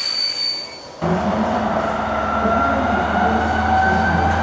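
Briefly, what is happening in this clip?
ČD class 854 diesel-hydraulic railcar with steady, high-pitched wheel squeal as it rounds a curve.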